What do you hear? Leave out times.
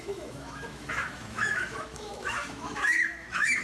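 Young children's wordless voices as they play.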